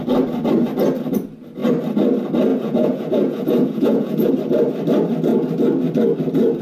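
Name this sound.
hand saw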